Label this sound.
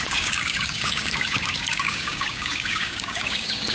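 creek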